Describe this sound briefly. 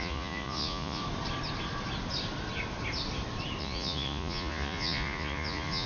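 Outdoor bird ambience.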